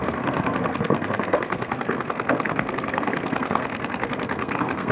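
Paintball markers firing in rapid, overlapping streams from several players at once: a dense, steady run of sharp pops, many a second.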